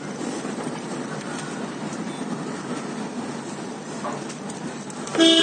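Steady road and engine noise inside a moving car's cabin, broken by one short, loud car-horn honk about five and a half seconds in.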